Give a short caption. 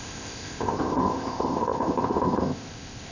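Hookah water bubbling as smoke is drawn through the base.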